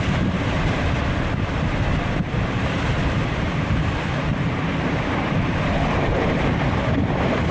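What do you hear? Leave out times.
Hurricane wind gusting through cabbage palms, the fronds thrashing and rustling, with heavy wind buffeting on the microphone.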